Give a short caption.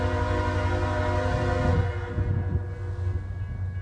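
Freight locomotive horn sounding at a grade crossing.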